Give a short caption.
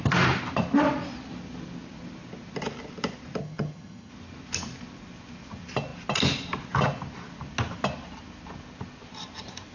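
Hard plastic and metal parts of an espresso machine clicking and knocking as they are handled with pliers during disassembly.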